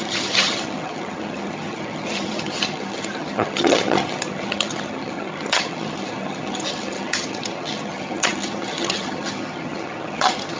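Sparse rustles and light clicks from hands handling packaging and items in a cardboard box, a handful of short separate sounds over a steady low hum.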